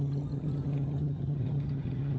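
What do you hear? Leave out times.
ATR 42-500's Pratt & Whitney PW127 turboprops and six-bladed propellers at takeoff power during the takeoff roll, heard from inside the cabin: a loud, steady, low propeller drone over the rumble of the wheels on the runway.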